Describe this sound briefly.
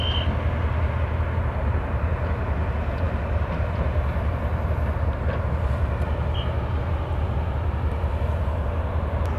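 A patrol ship's engines running with a steady low drone.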